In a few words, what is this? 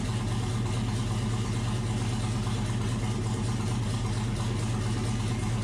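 car engine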